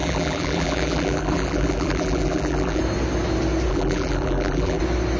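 Fishing boat's diesel engine running steadily: a loud, constant low drone with a steady hum above it.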